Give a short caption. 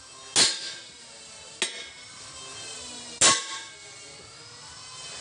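Steel club hammer striking a splined flange to drive it down onto the truck power divider's shaft over a bearing during reassembly.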